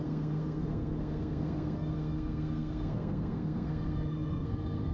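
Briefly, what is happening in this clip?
Jet ski engine running steadily under way: a constant low hum over a broad hiss of wind and water.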